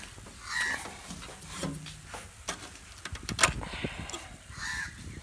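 Crows cawing four times, in pairs near the start and near the end. There are a few sharp clicks and knocks in the middle as the metal filler flap on the tractor's hood is opened and the radiator cap is handled.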